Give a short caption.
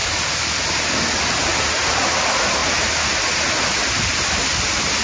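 Touchless automatic car wash spraying high-pressure water over a car: a steady hiss of spray.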